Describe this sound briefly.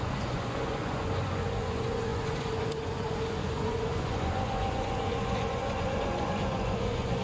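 Vintage military lorry driving slowly past, its engine running with a steady low rumble.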